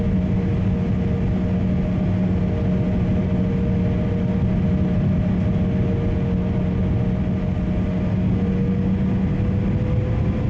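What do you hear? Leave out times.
Cabin noise of an Embraer E170 taxiing with its General Electric CF34-8E turbofans at idle: a steady hum with a few steady whining tones.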